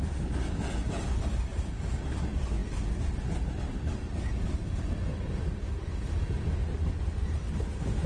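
CSX coal train's string of coal cars rolling past on the rails: a steady, loud rumble of wheels on track, with clatter over the joints and no let-up.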